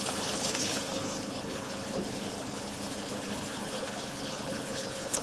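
A car engine running steadily at low speed as a tyre rolls slowly over balls of crumpled aluminium foil. A few faint crinkles and clicks come from the foil, the sharpest near the end.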